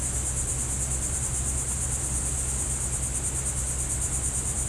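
Steady high-pitched insect chorus, a fast, evenly pulsing trill, over a low steady hum.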